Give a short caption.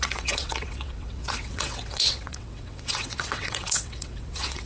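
Glossy slime being poked, stretched and squeezed by hand, making sharp clicking and popping sounds.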